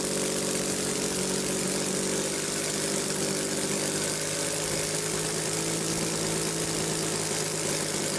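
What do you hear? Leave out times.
Scratch-built three-cylinder two-stroke radial engine with rotating cylinders running steadily.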